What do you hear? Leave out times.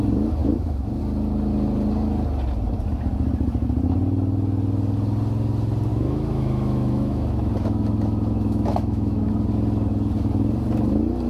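Quad bike (ATV) engine running and revving up and down again and again, as when riding a rough trail.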